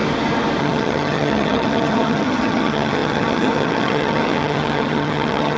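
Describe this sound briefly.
Steady mechanical drone of a large walking mechanical elephant's engine and hydraulic machinery: an even rumble with a hum of several steady tones that does not let up.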